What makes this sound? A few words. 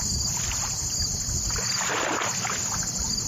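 waves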